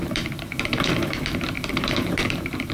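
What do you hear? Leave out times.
Wooden treadle spinning wheel spinning wool: a rhythmic clatter of small clicks and knocks from the treadle and turning wheel over a low whir, swelling and easing with each push of the treadle.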